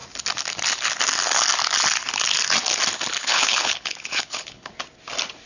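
Foil trading-card pack wrapper crinkling as it is torn open, dense for about four seconds, then a few light clicks near the end.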